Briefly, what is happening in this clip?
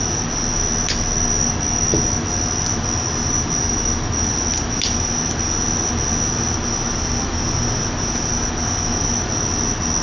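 Steady high-pitched insect trilling that runs on without a break, with four short sharp clicks spaced through it.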